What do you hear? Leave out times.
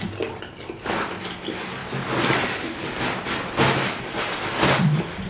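Close-up chewing and wet mouth sounds of eating, with many small clicks throughout.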